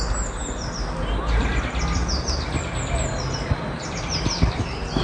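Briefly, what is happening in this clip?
Small birds chirping in the background.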